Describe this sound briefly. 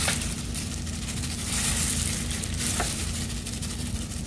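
Smoked paprika shaken from a container onto raw chicken in a foil pan.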